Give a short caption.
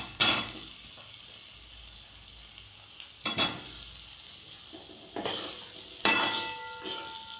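Steel ladle scraping and stirring in a metal kadhai as boiled potato pieces are tossed into frying masala, over a faint steady sizzle.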